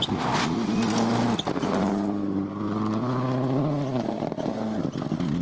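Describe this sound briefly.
Rally car engines revving hard at speed, the pitch climbing and dropping repeatedly as the drivers change gear and lift for corners.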